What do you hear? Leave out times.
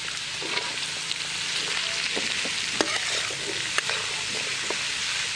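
Diced bell pepper, onion and pineapple sizzling in a hot steel wok, stir-fried with a metal spatula that clinks and scrapes against the wok now and then.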